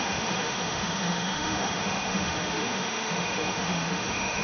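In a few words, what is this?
CNC router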